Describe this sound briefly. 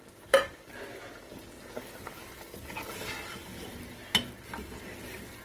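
Meat frying in ghee in a steel pot, sizzling steadily while a wooden spoon stirs and scrapes through it, with a few sharp knocks.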